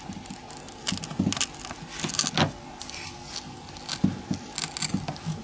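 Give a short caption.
Light handling noises of metal tweezers and a plastic pry tool working a small circuit board loose from a mobile phone's frame: scattered faint scratches and clicks.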